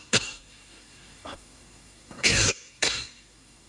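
A person coughing in two fits: a couple of sharp coughs at the start, a small one about one and a half seconds in, then a longer, louder cough about two and a half seconds in followed by one more.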